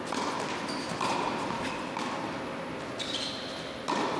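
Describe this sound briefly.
Tennis rally on an indoor hard court.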